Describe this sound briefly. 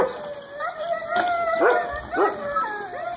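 Huskies howling together, with sharp yips and barks cutting in over the wavering howls.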